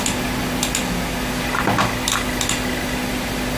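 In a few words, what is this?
computer mouse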